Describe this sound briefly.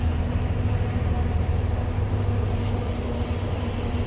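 Diesel freight train passing.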